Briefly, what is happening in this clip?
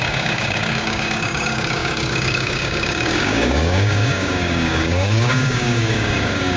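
1987 Johnson 4 hp twin-cylinder two-stroke outboard motor running in a test tank.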